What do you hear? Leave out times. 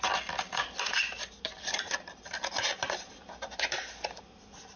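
Cardboard box and clear plastic packaging of a power bank being handled: irregular rubbing, scraping and tapping as inserts and a plastic tray are lifted out.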